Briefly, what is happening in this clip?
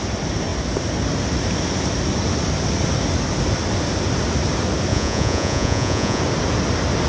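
Rough sea.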